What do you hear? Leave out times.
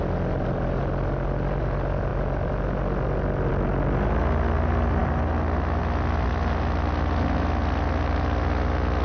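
Paramotor's two-stroke engine and propeller running steadily in flight.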